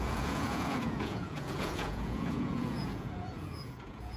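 Garbage truck's Amrep automated side-loader arm hoisting a recycling cart up its track, with the truck's engine and hydraulics running under load. A steady mechanical rumble and whine, with a few clanks from the arm.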